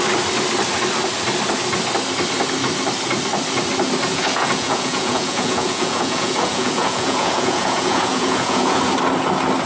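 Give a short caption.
Steam roller running under steam: a steady hiss of steam over the engine's working.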